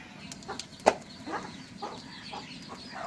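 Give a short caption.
Chickens clucking.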